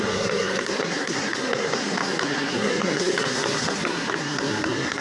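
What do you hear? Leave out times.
Steady road and engine noise inside a moving car's cabin, with a tone that slowly falls in pitch and many light, irregular clicks.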